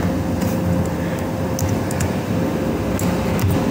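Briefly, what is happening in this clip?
Several faint, scattered clicks of a computer keyboard and mouse while text is being edited, a few keystrokes and clicks spaced irregularly.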